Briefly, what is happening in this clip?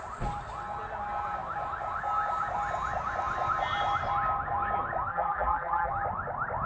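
Ambulance siren sounding with a rapid, repeating warble.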